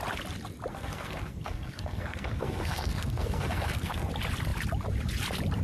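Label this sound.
wind noise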